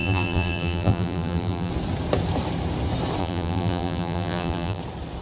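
Water with roasted ground cumin boiling hard in a pan, a steady bubbling patter as it cooks down to half. A couple of light clicks of the ladle against the pan.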